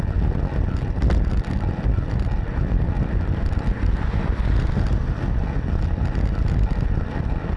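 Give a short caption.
Loud, steady wind and road rumble on the microphone of a camera mounted on a recumbent bicycle riding fast along a paved road.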